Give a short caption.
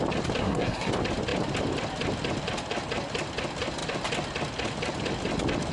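Vintage stationary engines running, a rapid, even beat of firing strokes and mechanical clatter.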